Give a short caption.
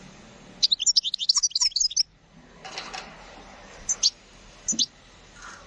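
European goldfinch singing: phrases of fast, high twittering notes broken by short pauses.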